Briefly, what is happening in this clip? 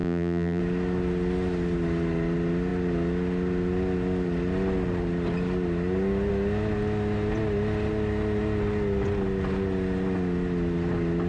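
A vehicle engine running steadily while under way, its pitch rising and falling gently as the speed changes, over a low road-and-wind rumble.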